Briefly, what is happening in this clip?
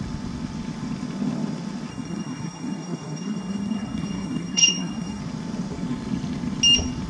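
Electric cooktop's touch controls beeping as settings are pressed.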